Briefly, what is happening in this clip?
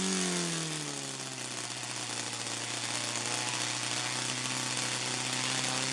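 OS FT-120 Gemini four-stroke flat-twin model aircraft engine turning a propeller on a test bench.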